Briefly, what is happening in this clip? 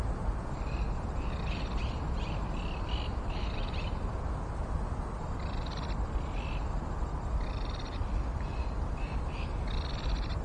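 A small animal calling.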